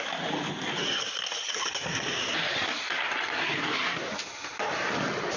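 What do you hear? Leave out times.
Skateboard wheels rolling over rough concrete in a DIY bowl, with sharp clacks and knocks of the board and trucks hitting the surface.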